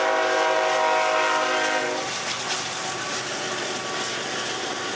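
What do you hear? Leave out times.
Union Pacific GE C45ACCTE (ES44AC) locomotive's air horn sounding for a grade crossing as the train approaches.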